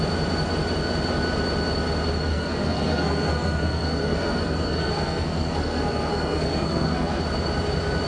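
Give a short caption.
Roundhouse turntable turning with a steam locomotive aboard: a steady mechanical drone from the turntable's drive and wheels, with a steady high whine over a low, rapidly pulsing rumble.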